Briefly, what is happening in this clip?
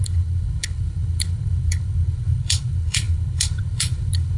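Cheap miniature red rocker switches on a PCB switch panel clicking on and off, about twenty clicks in turn, some sharp and some weaker. One of the switches, heat-damaged when it was desoldered, sounds different from the rest: it is knackered.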